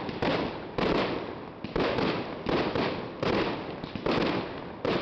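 Fireworks display: aerial shells bursting one after another, about one or two loud bangs a second, each fading off before the next.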